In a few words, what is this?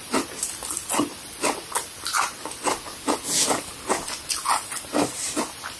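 chewing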